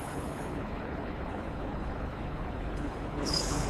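Bus engine running with steady road noise, a continuous low rumble. A short hiss comes near the end.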